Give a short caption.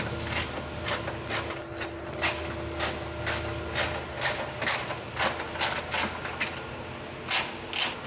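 Hand ratchet wrench clicking in irregular runs as 13 mm bolts are backed out of a BMW E39's hood hinge.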